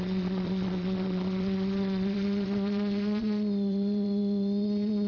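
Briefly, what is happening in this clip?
Multirotor drone's electric motors and propellers whirring with a steady hum.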